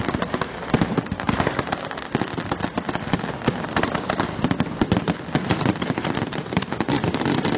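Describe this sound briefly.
Fireworks display: a continuous rapid barrage of shell bursts and bangs.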